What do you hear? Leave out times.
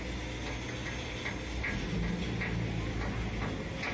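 A boat engine running with a steady low hum, overlaid by scattered sharp ticks at uneven intervals.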